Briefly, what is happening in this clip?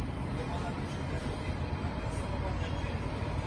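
Interior of an Otokar Kent C18 articulated city bus under way: a steady low engine drone mixed with road and tyre noise, heard from the rear seats.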